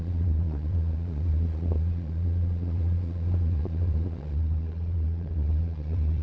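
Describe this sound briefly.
Small boat's engine running with a steady low drone, with light water and wind noise.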